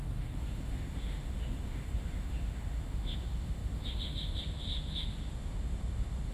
Lane, Section, Zhōngyāng North Rd, Beitou District - in the morning
Taipei City, Taiwan, 8 November